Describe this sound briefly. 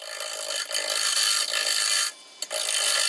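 Bowl gouge cutting a green spalted beech bowl blank spinning on a wood lathe, a steady shearing hiss of shavings coming off.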